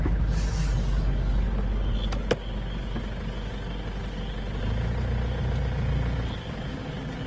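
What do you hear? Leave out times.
Safari vehicle's engine running at low speed, idling and creeping forward while stopped near animals on the road, with a couple of brief rises in engine level.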